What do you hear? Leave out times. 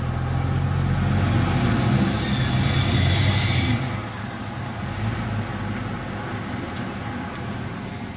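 Off-road pickup truck engine running at low revs.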